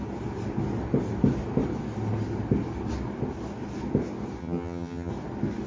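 Marker pen writing on a whiteboard: faint, short strokes at an uneven pace as the words are written.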